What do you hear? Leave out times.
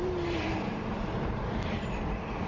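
Steady road and engine rumble inside a moving car's cabin, with yellow school buses going past in the opposite lane.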